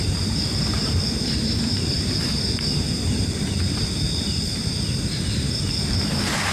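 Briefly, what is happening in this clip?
Crickets or other night insects chirring steadily in a high-pitched band over a low, steady rumble.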